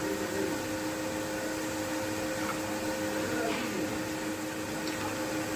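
Chicken pieces deep-frying in a karahi of hot oil: a steady sizzling hiss of the bubbling oil, with a steady hum underneath and a few light clicks from the metal ladle against the pan.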